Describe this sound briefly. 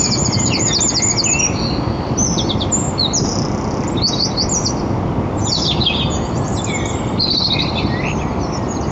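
Several small birds chirping and singing, with short calls and fast trills overlapping, over a steady low background noise.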